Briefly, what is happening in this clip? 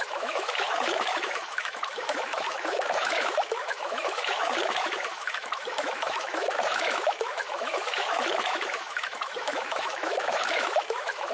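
Small waves lapping at the edge of a lake.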